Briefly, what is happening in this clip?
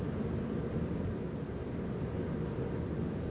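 Steady in-cabin road and drivetrain noise of a 2009 Pontiac G6 GXP cruising at about 55 mph, its 3.6-litre V6 turning about 1500 rpm.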